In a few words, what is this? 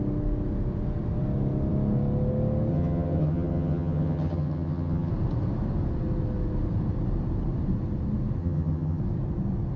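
car engine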